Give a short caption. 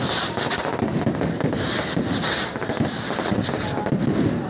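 Fireworks going off non-stop at close range.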